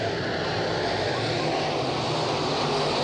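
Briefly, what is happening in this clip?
A field of 602 Sportsman dirt-track race cars, each with a GM 602 crate V8, running hard around a dirt oval. The engine notes rise and fall steadily as the cars power through the turns and pass the grandstand.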